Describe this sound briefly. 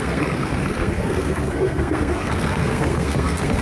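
A kayak under motor gliding across calm water: a steady low motor hum under the wash of water along the hull.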